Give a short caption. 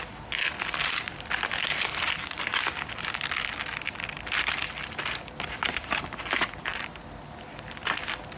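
Clear plastic packaging crinkling and rustling in irregular bursts as hands handle and open it.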